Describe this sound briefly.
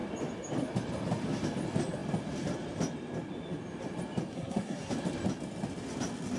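Passenger train coaches rolling past on the rails with a steady low rumble, slowing down.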